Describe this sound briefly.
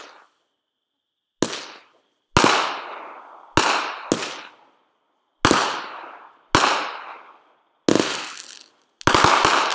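Fireworks going off.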